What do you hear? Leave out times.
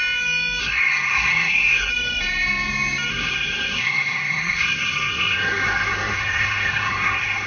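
Two-tone sirens of fire-brigade emergency vehicles, a fire engine and a crew van, sounding in alternating high-low steps, more than one siren at once at different pitches.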